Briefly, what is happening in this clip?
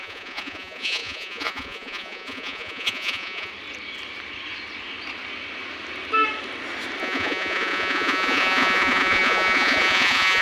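Road traffic.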